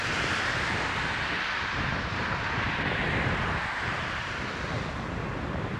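Three Victorian Railways steam locomotives (D3 639, A2 986 and R761) heading one train, heard in the distance as a steady exhaust roar as they approach, with wind buffeting the microphone.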